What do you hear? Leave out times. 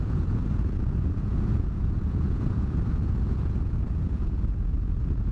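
Wind rushing over the camera microphone on a moving motorcycle, with the Yamaha FZ-09's three-cylinder engine running underneath.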